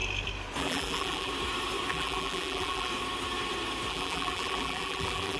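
Heavy tow truck engine running steadily, with a thin steady whine above it; the sound changes abruptly just under half a second in.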